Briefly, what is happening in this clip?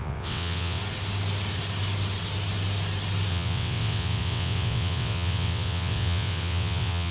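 Compressed-air paint spray gun hissing steadily as 2K clearcoat is sprayed.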